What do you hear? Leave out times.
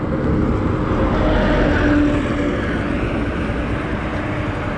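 A 2008 Yamaha FZ16's single-cylinder engine running on the move, under a heavy rush of wind and road noise.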